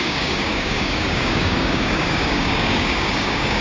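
Steady rushing street noise, the hiss of traffic on wet roads, with a low, unsteady rumble underneath.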